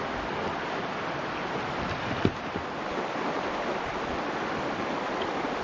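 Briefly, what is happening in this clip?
Steady rushing of a nearby river, with a few dull knocks now and then.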